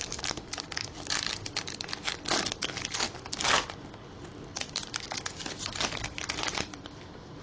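Foil wrapper of an NBA Hoops Premium Stock basketball card pack being torn open and crinkled in the hands, an irregular run of crackling with the loudest crackles about two and a half and three and a half seconds in. It dies away about a second before the end.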